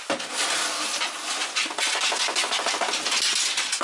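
Small dog licking and eating from a plastic tub held out to it: a rapid, irregular run of wet clicks and crunches.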